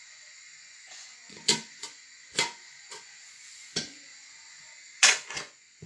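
Metal pots and pans knocking together as a baby picks up and stacks stainless steel cooking pots: a series of sharp, irregular clanks, the loudest about five seconds in.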